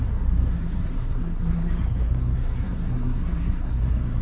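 Steady low machine hum with a faint hiss above it.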